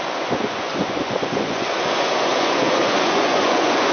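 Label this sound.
surf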